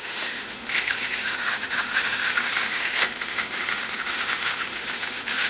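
Plastic wrapping crinkling and rustling as it is pulled off a small stainless steel bar jigger, a dense irregular crackle of fine clicks that runs on for several seconds.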